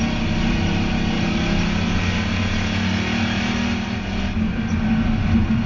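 Race car engine running hard under racing load, heard from inside the cockpit over heavy road and wind noise. The engine sound dips briefly about three and a half seconds in, then comes back up.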